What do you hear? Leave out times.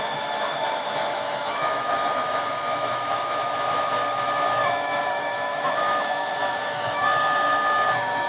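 Homebuilt CNC router raster-cutting a wooden sign with a V bit: the router motor runs steadily, and a whining tone steps down and back up several times as the machine works.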